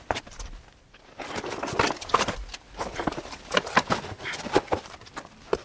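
Hiking packs and gear being handled and hung up in a wooden cupboard: irregular knocks, clicks and rustling, with a quieter pause about half a second in.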